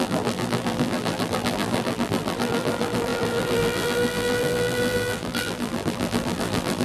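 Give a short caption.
A train is running with a steady rumble and rail clatter.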